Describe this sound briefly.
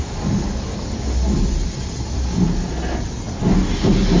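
BR Standard Class 2MT 2-6-0 steam locomotive 78022 working hard up a gradient: chuffing exhaust beats with steam hiss that come in uneven surges as the driving wheels slip.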